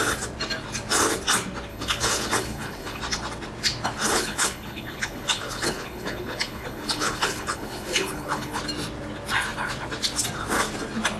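Close-up eating sounds: irregular slurps, sucks and lip smacks while eating from a bowl of spicy broth with chopsticks, with breaths blown over the food to cool it.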